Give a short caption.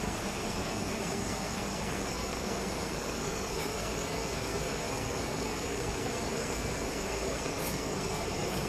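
Steady vehicle engine noise with a constant hiss over it, unchanging throughout, broken only by a couple of faint ticks.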